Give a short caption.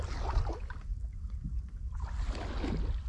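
Sea water sloshing and lapping against the side of a fishing boat's hull in three washes, over a steady low rumble.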